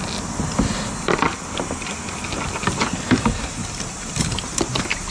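Scattered, irregular knocks and clicks of hands and gear moving about in a kayak, over a steady background hiss.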